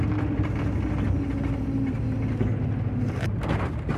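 Vehicle cabin while driving: a steady low engine drone with rumbling tyre noise from a wet road, and a faint hum that sags slightly in pitch partway through.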